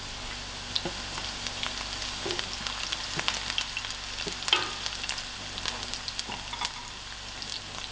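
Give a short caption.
Sliced garlic and softened onions frying in hot oil over medium heat: a steady, low sizzle with scattered crackles and pops.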